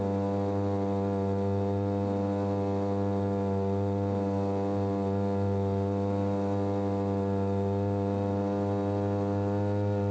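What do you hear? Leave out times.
Small 3 hp outboard motor running at a steady cruising throttle, an even, unchanging drone pushing the boat along at cruising speed.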